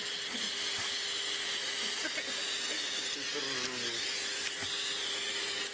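Vacuum cleaner running steadily: a constant motor whine over rushing air.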